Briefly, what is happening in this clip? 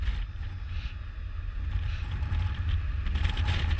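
Wind rushing over the microphone of a paraglider in flight, a deep buffeting rumble that swells and fades in long waves as the glider swings through wingovers and its airspeed rises and falls.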